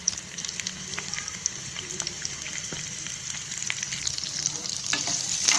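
Chopped onions and garlic cloves sizzling in hot oil in a frying pan, a steady hiss with many small crackles that grows louder near the end as a steel ladle stirs them.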